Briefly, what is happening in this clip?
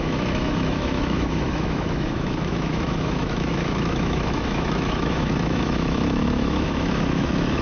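Dirt bike engine running continuously while riding, held at fairly steady revs with small rises and falls in pitch.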